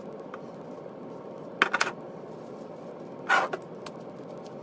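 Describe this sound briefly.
Dried herbs shaken from a spice jar into a slow cooker: a faint click early.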